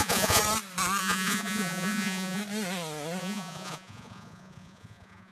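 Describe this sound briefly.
Dirt bike engines revving and riding across several short clips, the engine pitch climbing and dropping with throttle and gear changes.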